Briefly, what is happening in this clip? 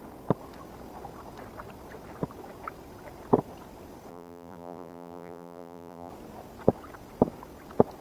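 A kayak being paddled.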